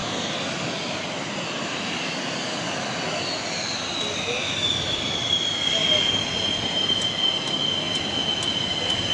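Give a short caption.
JF-17 Thunder fighter's single Klimov RD-93 turbofan running as the jet taxis: a high engine whine over a broad jet rush.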